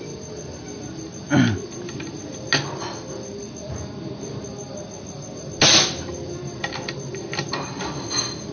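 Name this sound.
air rifle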